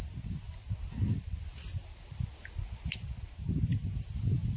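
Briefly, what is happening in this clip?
Insects trilling steadily at a high pitch, over a gusty low rumble of wind on the microphone, with a few light clicks of a metal spoon against a pan.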